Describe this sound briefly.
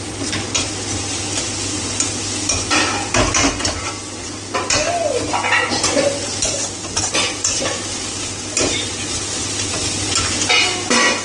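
Onion-tomato masala with chilli powder sizzling in a metal kadai on a medium gas flame while a metal spatula stirs and scrapes it, with irregular sharp clinks of the spatula against the pan.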